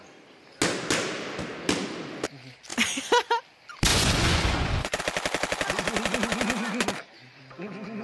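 Machine-gun firing sound: a few single shots in the first half, then from about halfway a very fast, even burst of about fifteen shots a second lasting about three seconds.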